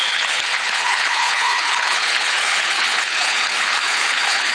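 Audience applauding steadily as the player makes his entrance.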